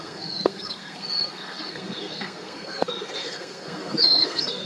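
A bird singing a string of short, high whistled notes, each a quick swoop up or down in pitch, repeated over and over. The loudest phrase comes a little after four seconds in.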